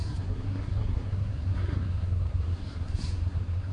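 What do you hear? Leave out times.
Honda CB500X's parallel-twin engine running at a steady low pitch as the motorcycle rides along.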